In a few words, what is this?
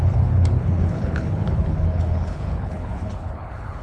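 engine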